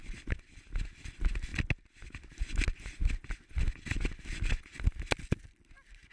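Hunting dog running over snow with a camera strapped to its body: a fast, uneven run of thumps and crunches from its footfalls, with the camera jostling on its harness.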